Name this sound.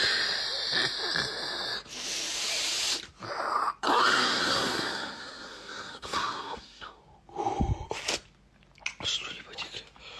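man's breathing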